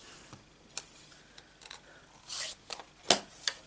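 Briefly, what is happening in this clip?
Craft supplies being handled and set down on a cutting mat: a clear acrylic stamp block and a plastic-cased ink pad give a scattered series of short clicks and taps.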